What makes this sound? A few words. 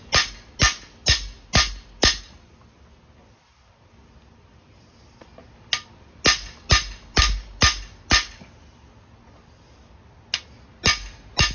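hammer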